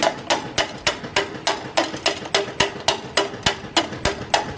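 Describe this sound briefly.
Lancer Tactical M4 CQBR airsoft electric gun firing BBs into a paper target, each shot a sharp crack.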